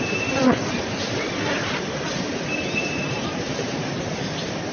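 Insects buzzing, a high steady note that comes and goes over a steady background hiss. A single brief sharp sound less than a second in is the loudest thing heard.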